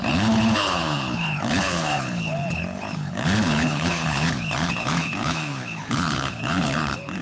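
Dirt bike engine revved in repeated sharp bursts, the pitch jumping up and dropping back each time, with a quick wavering run of revs in the middle. The rear wheel is spinning in soft dirt.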